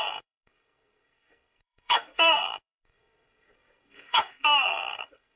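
Tokay gecko calling "to-kay" three times, about two seconds apart; each call is a sharp short note followed at once by a longer note that falls in pitch.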